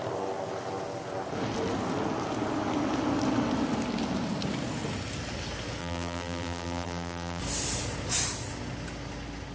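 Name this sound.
truck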